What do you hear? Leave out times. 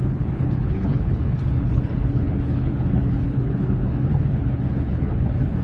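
Car driving at speed, heard from inside the cabin: a steady low rumble of engine and road noise with a low hum that shifts slightly in pitch.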